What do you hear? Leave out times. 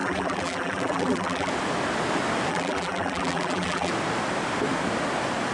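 Steady rush of the flooded South Esk River pouring through the gorge basin, an even noise without letup.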